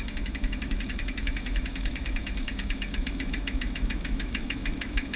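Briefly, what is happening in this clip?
A spinning bicycle wheel's hub ratchet ticking as the wheel coasts down.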